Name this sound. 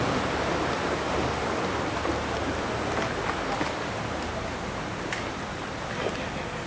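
water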